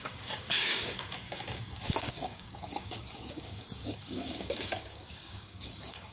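A dog nosing and eating from a noodle cup on a tiled floor, the cup scraping and tapping on the tiles. Scattered light taps and clicks, a short scrape about a second in, and the loudest clatter of clicks a little after two seconds.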